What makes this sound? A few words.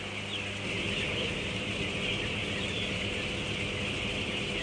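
chicks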